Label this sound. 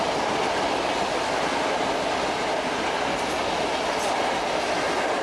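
passenger train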